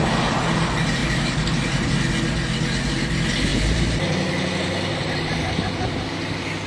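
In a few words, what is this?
truck engine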